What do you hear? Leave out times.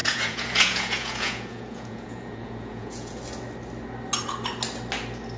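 Scattered clinks and handling noises of kitchen items on a table, over a steady low hum.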